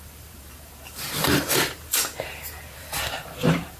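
Handling noise: a few sharp knocks and clicks with soft rustling, starting about a second in, as objects are moved by hand and the camera view shifts.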